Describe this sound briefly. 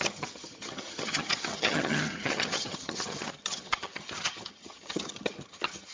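A folded paper letter being handled and unfolded, rustling and crinkling in a dense run of small crackles.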